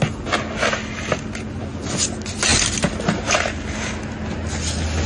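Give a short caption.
Footsteps crunching on packed snow and ice while salt is thrown by hand from a bucket.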